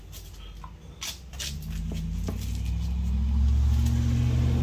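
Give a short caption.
A motor vehicle's engine rumbling past.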